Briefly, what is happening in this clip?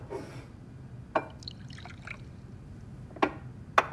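A liquor bottle and glass tumbler being handled on a counter. There are a few sharp clinks of glass on glass and the stopper, and a short trickle of liquor being poured into the tumbler.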